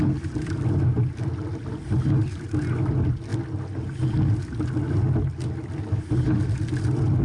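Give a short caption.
A racing double scull under way, heard from its deck.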